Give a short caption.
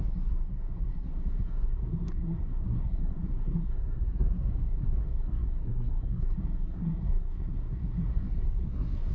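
Car engine and road noise heard from inside the cabin as the car drives off: a steady low rumble.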